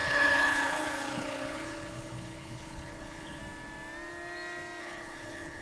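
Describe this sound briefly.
HEE Wing T-1 Ranger's twin brushless electric motors and propellers whining in flight.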